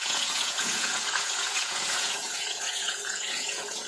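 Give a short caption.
Whole tulingan (frigate tuna) frying in hot cooking oil in a pan: a dense, steady sizzle full of small crackling pops.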